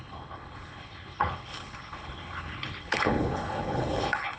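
Monkey splashing into shallow floodwater: a sharp smack about three seconds in, followed by about a second of splashing water. A smaller smack comes earlier and a sharp click near the end.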